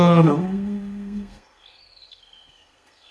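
A man's voice singing in a slow chant-like style, ending a line on a long held note that fades out about one and a half seconds in, followed by near silence.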